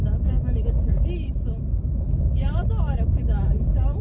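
Steady low rumble of a car's engine and tyres on the road, heard from inside the moving car's cabin, with conversation over it.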